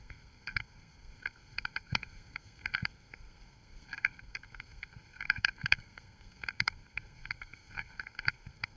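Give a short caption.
A ridden horse walking on a trail, heard from the saddle. Rapid, uneven clicking and rattling of the gear comes with its strides, over soft low thuds.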